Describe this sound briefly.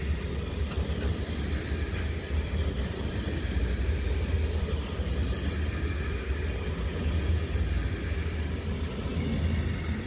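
Train rumbling steadily, a continuous low rumble with faint wavering high tones above it.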